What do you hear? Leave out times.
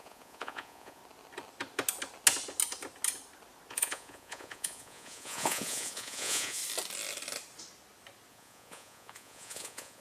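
Irregular clicks and light taps of a Torx screwdriver on a flexible extension working the screws and plastic trim of a car dashboard.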